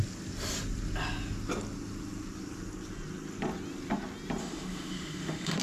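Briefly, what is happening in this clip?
A banana bun deep-frying in hot oil with a steady sizzle. A wire spider skimmer moves in the oil and knocks against the metal kadai with a few sharp clicks.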